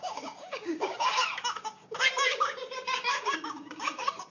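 Four-month-old baby laughing in several bouts of high, pulsing laughter, with short pauses for breath between them.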